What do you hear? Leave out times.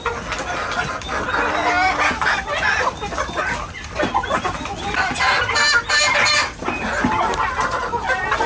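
Chickens clucking and calling, a constant stream of short overlapping calls.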